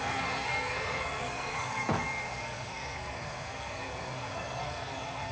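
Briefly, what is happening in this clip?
Hand-held hair dryer running steadily with a thin high whine over its blowing, pushing wet acrylic paint outward across a canvas.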